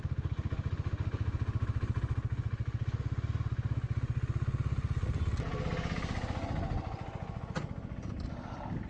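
A KTM Duke 390's single-cylinder engine running at low speed with a rapid, even pulse. It turns rougher for a moment and then dies away about seven seconds in, followed by a few sharp clicks and a knock.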